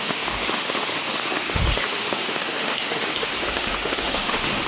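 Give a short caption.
Steady rain falling on wet concrete lanes and puddles, an even hiss throughout, with a few soft low thumps now and then.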